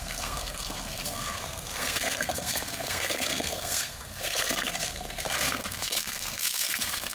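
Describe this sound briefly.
Tap water running into an aluminium basin of rice being rinsed.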